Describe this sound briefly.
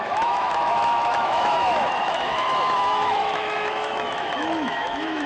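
A large crowd cheering and shouting, many voices held in long shouts and whoops.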